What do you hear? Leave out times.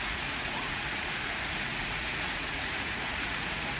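Water fountain: sheets of water pouring off curved chutes and splashing into a pool, a steady rushing splash.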